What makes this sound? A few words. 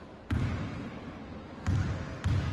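basketball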